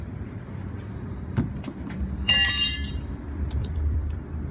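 Sheet metal struck once, a sudden sharp clang with a short ring about two seconds in, after a dull knock a moment before, over a low steady rumble.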